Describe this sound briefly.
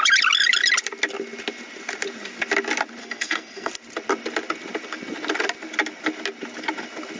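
A cloth scrubbing a white plastic drawer: brisk rubbing strokes with repeated short squeaks of the cloth dragging on the plastic, in bursts that stop and start.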